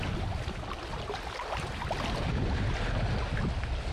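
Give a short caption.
Small waves lapping and splashing against shore rocks.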